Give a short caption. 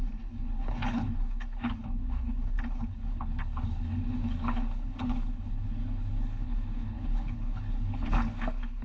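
A Jeep Comanche pickup driving off-road, heard from inside the cab: a steady low engine and drivetrain rumble with frequent knocks and rattles from the cab on the rough trail.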